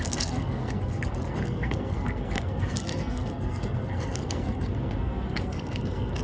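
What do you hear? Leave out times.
Siamese cat biting and chewing a dried capelin.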